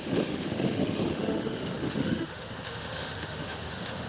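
Boat engine running steadily under a rough, low rumble. The rumble eases a little about halfway through, and a few light ticks follow near the end.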